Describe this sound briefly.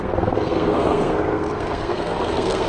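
Bell AH-1Z Viper attack helicopter flying overhead: a steady beat from its four-blade main rotor over the rush of its turbines.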